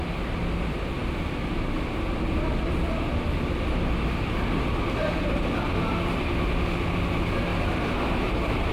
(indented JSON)
{
  "title": "Yilan Station, Yilan City - Walking in the station",
  "date": "2014-07-05 08:30:00",
  "description": "From the station platform, Through the underpass, Went to the square outside the station\nSony PCM D50+ Soundman OKM II",
  "latitude": "24.75",
  "longitude": "121.76",
  "altitude": "12",
  "timezone": "Asia/Taipei"
}